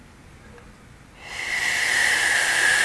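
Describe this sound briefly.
A long exhale pushed out through the mouth as a steady 'shh' hiss in a yoga breathing exercise.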